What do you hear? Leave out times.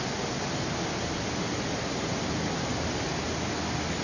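Steady rushing of water as a spout of spring water pours over rocks into a stone-walled pool.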